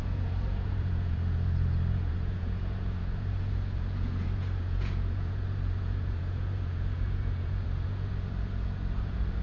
Engineering Noise, Zoom H4n+ Rode NT4
New Taipei City, Taiwan, June 2012